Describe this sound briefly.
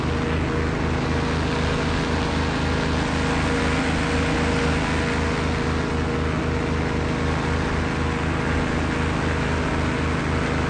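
Sevtec Vanguard hovercraft running under way, heard on board: a steady engine-and-fan drone made of several held tones with a fast low pulsing, over a constant rushing noise.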